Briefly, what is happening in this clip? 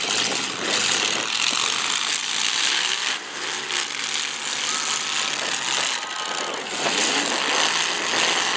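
Demolition derby car engines running and revving hard, with scattered crunching impacts as the cars ram one another.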